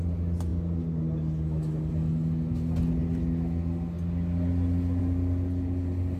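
Airport apron shuttle bus's engine droning steadily under way, heard from inside the passenger cabin, its pitch shifting slightly with engine speed, with a couple of faint clicks.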